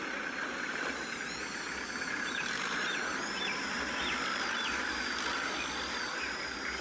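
Tractor engine running steadily at idle, with a few short high falling chirps in the middle.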